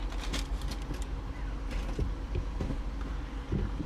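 A vehicle's engine idling with a steady low hum inside the cabin, with a paper fast-food bag rustling and crinkling in the first second or so and a few soft thumps in the second half.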